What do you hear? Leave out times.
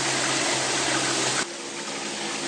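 Steady rushing of a forest stream, a constant hiss of running water.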